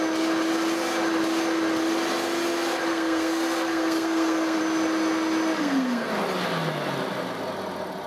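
Hoover Turbopower U1050 upright vacuum cleaner's 500-watt motor running at full speed with the hose and extension tube attached, a steady whine. About five and a half seconds in it is switched off and the whine falls away as the motor winds down.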